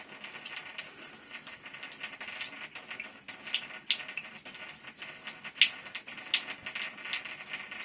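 A cat lapping water from a thin stream running from a bathtub tap: quiet, quick wet licks a few times a second over the faint trickle of water.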